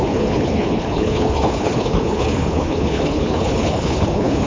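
Steady low rumble of wind buffeting an action camera's microphone, with faint ticks twice, near the start and about one and a half seconds in.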